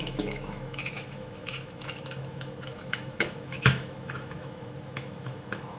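Plastic action figure being handled and pressed onto its plastic display stand: faint scattered clicks and ticks, with a sharper click about three and a half seconds in.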